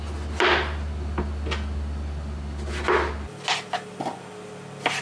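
Knife slicing tomatoes on a plastic cutting board: a string of short, sharp knocks as the blade meets the board, the loudest about half a second in and again about two and a half seconds in. A low steady hum underneath stops a little past halfway.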